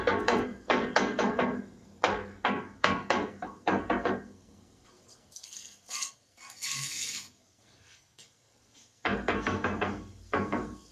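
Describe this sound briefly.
Steel trowel scraping over ceramic wall tiles and wet mortar.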